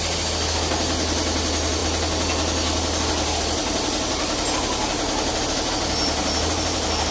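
Steady low hum of running machinery with a faint hiss, unchanging throughout.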